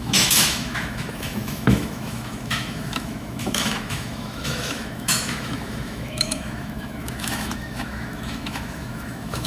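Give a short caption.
Scattered clicks and knocks of hands handling a plastic device housing with a circuit board and small parts on a table.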